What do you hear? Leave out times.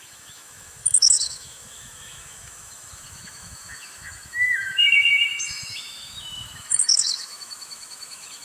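Birds calling in a forest, in separate short bouts. The calls mix quick high chirps that drop in pitch with lower whistled notes that glide up and down, over a faint steady background hiss.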